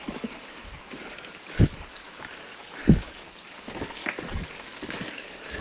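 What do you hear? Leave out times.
Footsteps on the wet stones and mud of a creek bed, a few irregular thuds.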